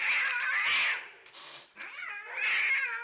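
Cats caterwauling in a fight: a loud, harsh screech lasting about a second, then a long drawn-out yowl starting about one and a half seconds in that falls in pitch at the end.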